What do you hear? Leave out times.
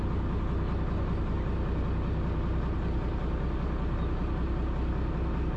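Fishing boat's inboard engine running steadily while the net is winched aboard, a constant low drone.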